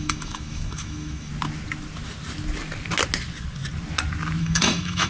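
Small clicks and snaps of a plastic cap and seal being worked off a bottle of chainsaw bar oil by hand: two sharp clicks close together about three seconds in, and a louder snap near the end, over a faint steady low hum.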